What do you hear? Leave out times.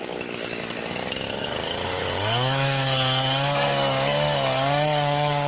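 Two-stroke chainsaw cutting into the base of a standing tree at full throttle, its pitch dipping and recovering as the chain bogs in the wood.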